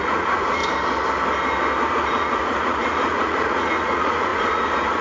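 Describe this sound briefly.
GE CW44AC (AC4400CW) diesel-electric locomotive running past with its 16-cylinder engine droning, plus a steady rumble of wheels on rail and a few sharp clicks.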